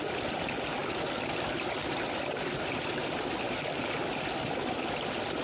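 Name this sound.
creek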